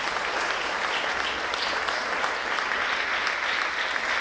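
A crowd applauding, many hands clapping steadily and densely without a break.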